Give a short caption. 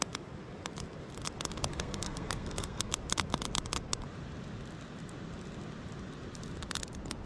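A small fire of dry grass and twig tinder catching in a fire pit, crackling and snapping in dense spells over a steady rushing hiss.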